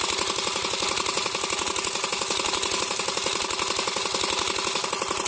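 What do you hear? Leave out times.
8 hp single-cylinder water-cooled diesel engine driving an irrigation water pump.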